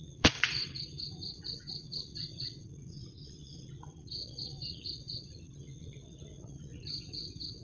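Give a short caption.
Insects calling.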